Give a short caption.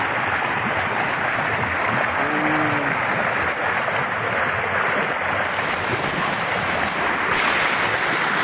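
Swift rocky river rushing over stones and small rapids: a loud, steady rush of water.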